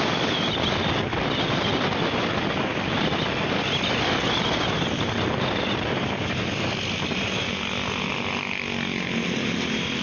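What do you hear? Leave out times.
Riding on a motorcycle: wind rushing over the microphone, with the bike's engine and road noise underneath.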